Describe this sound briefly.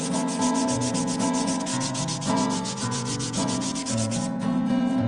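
Strip of sandpaper drawn rapidly back and forth around a wooden knife handle, shoeshine-style: fast, even scratching strokes of abrasive on wood.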